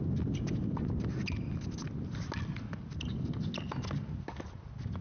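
Tennis rally: several sharp strikes of racquet on ball, with footsteps and shoe scuffs on the court, over a steady low rumble of wind on the microphone.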